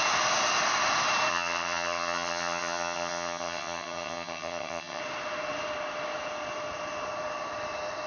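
Embraer E175's twin GE CF34-8E turbofan engines running at low thrust as the jet rolls along the runway away from the listener: a steady whine made of a few fixed pitches over a rushing noise, fading over the first few seconds and then holding steady.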